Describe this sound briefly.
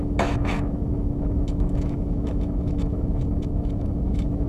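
A utensil scraping and stirring in a container: two long stretches of quick scratchy strokes, over a steady low hum.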